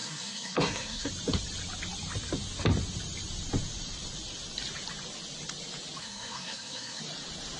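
Kayak paddling: a few sharp knocks and splashes as the double-bladed paddle works the water and bumps the kayak, over a steady high hiss. The loudest knock comes about two and a half seconds in.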